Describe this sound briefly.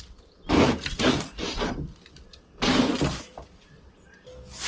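A broom sweeping leaves and debris out of a canoe in irregular strokes.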